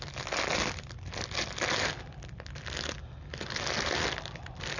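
Plastic mailer bag crinkling and rustling in irregular crackles as it is cut and pulled open by hand, with a short lull about three seconds in.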